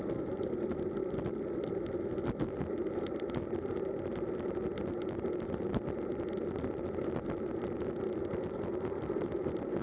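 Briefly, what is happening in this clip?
Steady wind rush over a bike-mounted camera's microphone, mixed with road-bike tyre and road noise and scattered small knocks from bumps.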